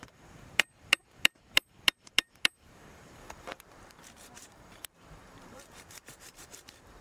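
Seven sharp strikes in quick succession, about three a second, starting about half a second in, followed by fainter scattered knocks and scraping.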